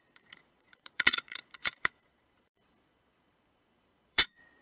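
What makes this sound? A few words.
air rifle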